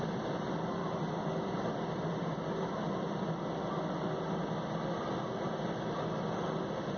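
John Deere 3720 tractor's diesel engine running steadily while mowing with a bush hog rotary cutter, heard from inside the cab.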